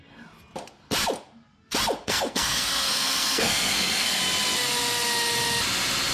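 Cordless power tool spinning the front timing cover bolts out of the engine: a few short spurts of the motor, then one steady run of about four seconds that stops shortly before the end.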